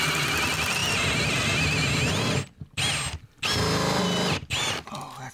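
Power drill running a hole saw through wood lap siding: a steady motor whine with the saw cutting, wavering in pitch, for nearly three seconds, then two shorter bursts of drilling before it stops.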